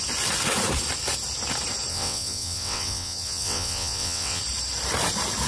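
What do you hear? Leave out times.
A steady chorus of insects calling.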